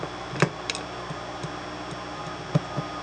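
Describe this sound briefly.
Scattered small clicks and taps of a screwdriver and screws against an e-bike controller's circuit board and aluminium heatsink as it is unscrewed and taken apart, over a steady background hum.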